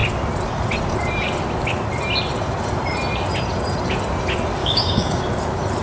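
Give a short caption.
Birds chirping in short, irregular calls over a steady outdoor background hiss.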